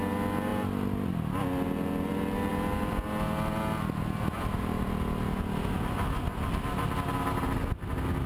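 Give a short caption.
Motorcycle engine under way, accelerating through the gears: its pitch climbs, drops back at each shift and climbs again, over and over.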